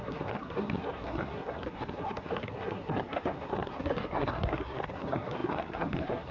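Harness horse's hooves beating on a dirt track as it trots pulling a sulky, a fast patter of hoofbeats.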